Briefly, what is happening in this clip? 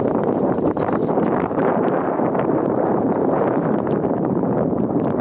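Wind buffeting the microphone in a steady rush, with many small clicks and clinks of metal harness hardware being clipped and handled.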